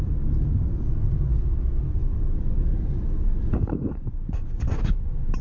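Road noise of a car driving downhill, heard from inside the car: a steady low rumble of engine and tyres with wind noise. A few short knocks come about three and a half to four and a half seconds in, and the sound cuts off abruptly just before the end.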